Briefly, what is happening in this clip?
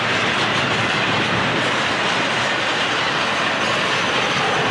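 Union Pacific double-stack container train's well cars rolling steadily past: the steady running noise of steel wheels on rail, with clicking over the rail joints and now and then a brief high wheel squeal.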